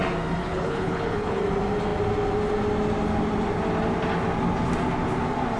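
Inside a Škoda 15Tr10/7 trolleybus while it drives: the electric traction drive whines at a steady, slowly drifting pitch over continuous road and tyre rumble, with a few light rattles near the end.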